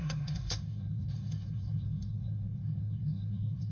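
A steady low mechanical hum with a fine regular pulse, and a couple of light clicks in the first second.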